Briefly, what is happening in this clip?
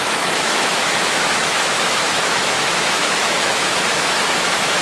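Mountain stream running over rocks and small cascades: a steady, even rush of water.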